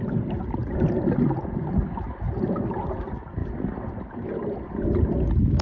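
Muffled water movement and gurgling picked up by a camera held underwater, a low, irregular rumbling wash. It cuts off abruptly with a sharp click about five and a half seconds in.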